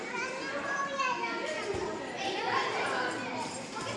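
Many children's voices chattering and calling out over one another in a large hall.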